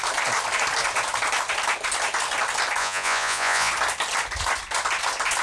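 A small studio audience applauding: many hands clapping in a dense, steady patter.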